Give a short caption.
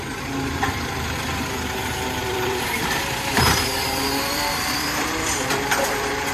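Side-loading garbage truck running with its hydraulic lifting arm whining as it grabs, lifts and tips a wheelie bin.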